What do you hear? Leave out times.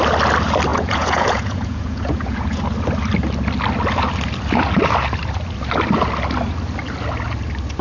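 Water splashing and sloshing in short bursts around a kayak, a few times, over a steady low rumble.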